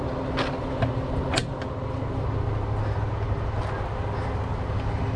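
Wrecker's diesel engine running steadily, a low hum that picks up slightly about two seconds in, with two sharp metallic clicks about a half and one and a half seconds in.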